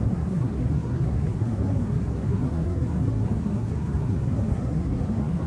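Steady soft white noise for sleep: an even, deep rushing hiss, heaviest in the low range and thinning toward the top, with no change or events.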